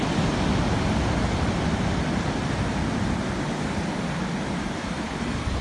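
Rough sea surf, large waves breaking and washing up the beach in a steady rushing noise that is heaviest in the low end.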